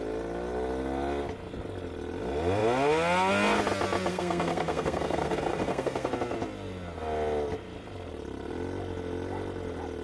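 A 3 hp two-stroke Johnson outboard motor fires up suddenly and runs. It is revved up about two seconds in, held at high speed for a few seconds, then drops back, gets one short blip, and settles to a lower, slightly uneven idle.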